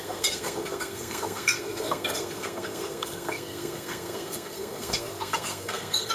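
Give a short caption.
Plates, serving dishes and utensils clinking at a self-service buffet, scattered clinks over a steady hum.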